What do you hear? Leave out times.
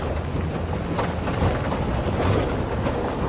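Pickup truck driving along a rough dirt trail: a steady low engine hum under tyre noise on gravel.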